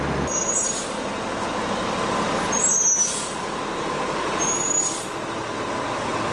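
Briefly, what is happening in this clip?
Diesel engines of airport crash fire trucks running with a steady low rumble.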